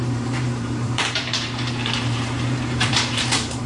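Ice cubes clicking and clattering in a few quick bursts, over a steady low hum.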